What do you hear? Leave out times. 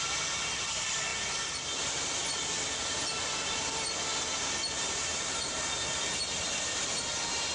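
Steam-driven machinery running: a steady hiss of escaping steam and running noise with a faint high whine and occasional light ticks.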